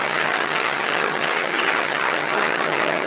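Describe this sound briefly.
A large audience applauding, steady clapping from many hands.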